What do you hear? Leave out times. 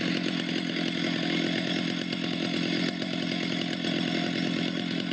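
Two-stroke petrol cut-off saw running at high revs.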